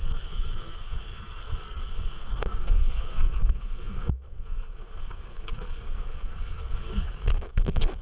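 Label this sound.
wind noise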